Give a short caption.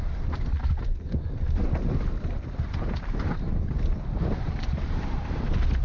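Wind buffeting a helmet-mounted action camera's microphone as a mountain bike descends a rocky trail at speed, with a dense rumble and rapid knocks and rattles from the tyres and bike over loose stone.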